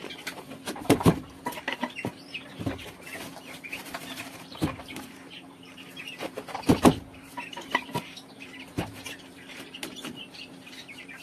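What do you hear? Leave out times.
Wooden knocks and clacks of a backstrap loom being worked.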